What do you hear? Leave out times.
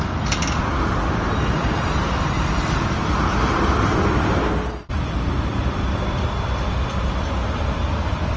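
Steady low rumble of a diesel locomotive approaching slowly in the distance, mixed with road traffic noise.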